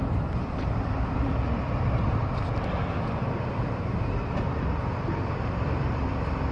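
Engine of a large marina forklift running steadily while it carries a pontoon boat on its forks.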